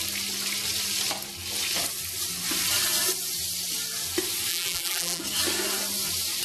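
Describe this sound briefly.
Sliced onions sizzling in hot oil and ghee in an aluminium pot, stirred with a spatula that scrapes and knocks against the pot several times. The onions have just gone in and are frying toward light golden.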